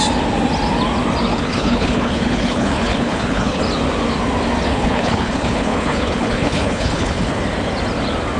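Class 37 diesel locomotives with English Electric engines running as they pass slowly, a steady diesel hum. A siren wails slowly down, up and down again over it.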